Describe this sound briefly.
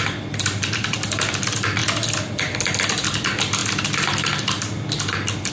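Fast continuous typing on an iKBC MF87 mechanical keyboard with clicky Kailh BOX White switches, a stainless steel plate in a sandwich mount, no foam, and GMK keycaps.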